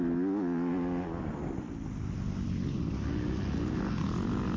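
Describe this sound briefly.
Race vehicle's engine at racing speed, its pitch repeatedly climbing under acceleration and dropping sharply at gear changes, over a steady rush of noise.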